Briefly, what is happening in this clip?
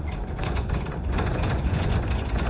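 Dennis Trident double-decker bus under way, heard from the upper deck: engine and drivetrain running, with a fast, busy rattle from the bodywork and windows.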